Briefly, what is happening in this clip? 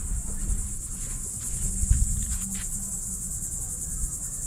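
A steady, high-pitched chorus of insects trilling, with low rumbling bumps underneath.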